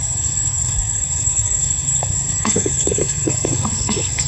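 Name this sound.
ambient noise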